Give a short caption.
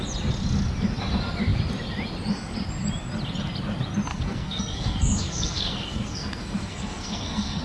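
Steam-hauled train of coaches pulling away.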